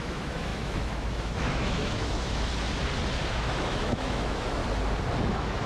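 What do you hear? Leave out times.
Steady rush of wind blowing over the microphone, mixed with water rushing past a boat under way.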